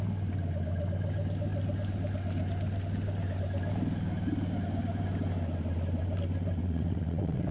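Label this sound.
ATV engine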